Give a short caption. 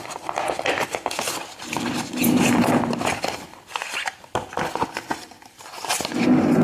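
Polystyrene packing peanuts rustling and squeaking as hands dig through a box of them, in several bursts with short pauses.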